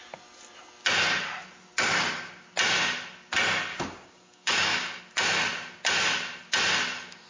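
Eight hard hammer blows on the steel of a car's front suspension, in two groups of four, each ringing out briefly. They are struck to shock a seized ball joint loose from its knuckle, with the nut left on a couple of threads.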